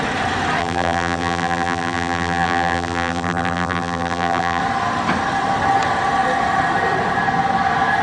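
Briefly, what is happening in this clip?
A train standing at the platform gives a steady mechanical hum with several high whining tones held level throughout.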